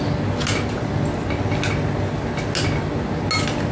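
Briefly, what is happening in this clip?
Two plastic serving spoons mixing a chickpea and potato chaat in a bowl.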